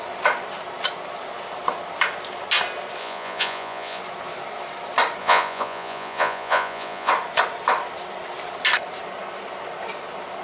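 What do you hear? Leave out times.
Ground beef, onions and green peppers browning in a large stainless steel pot, sizzling steadily, while a utensil stirs the meat and knocks and scrapes against the steel many times at an irregular pace.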